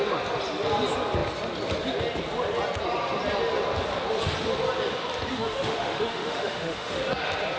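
A busy wrestling hall: a steady din of many people talking at once, with frequent dull thuds of bodies and feet landing on the wrestling mats.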